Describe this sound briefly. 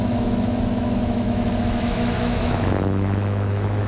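DJI F450 Flame Wheel quadcopter's electric motors and propellers buzzing steadily with wind rush, heard from the GoPro on the drone itself.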